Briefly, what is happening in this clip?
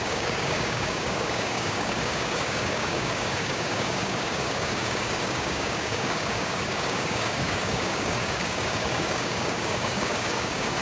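Water rushing steadily through a breach in a beaver dam, pouring and churning down a small channel as the flooded forest drains.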